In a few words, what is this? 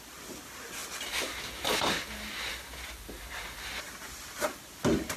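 goal horn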